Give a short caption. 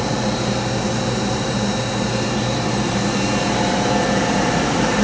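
Powered-up Haas VF-1B CNC vertical mill humming steadily, with a few faint high chirps.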